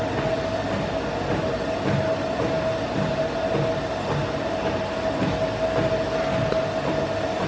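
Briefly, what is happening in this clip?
A steady mechanical drone: a low rumble with a constant mid-pitched whine running through it, unchanging throughout.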